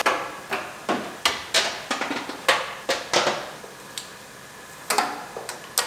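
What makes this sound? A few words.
wiring harness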